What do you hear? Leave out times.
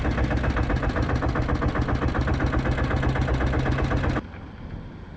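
Royal Enfield diesel Bullet's single-cylinder diesel engine running under way, its fast firing pulses steady and loud.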